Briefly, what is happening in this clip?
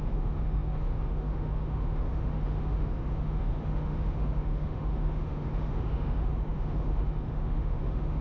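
Steady road noise inside a car's cabin at highway speed: a continuous low rumble of tyres and engine that holds level throughout.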